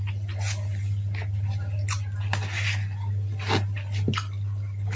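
Close chewing and mouth sounds of someone eating fried salted fish by hand, with several short sharp clicks and a brief rustly patch about halfway through. A steady low hum runs underneath.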